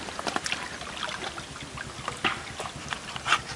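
Scattered small splashes and light knocks of water and fish in a shallow pool as they are scooped up with a metal bowl into a plastic basket.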